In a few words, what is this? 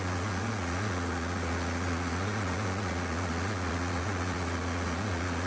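diesel generator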